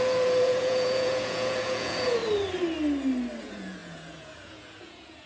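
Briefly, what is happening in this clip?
Bissell Powerforce bagless upright vacuum running with a steady whine.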